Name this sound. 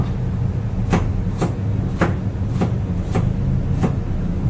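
clicks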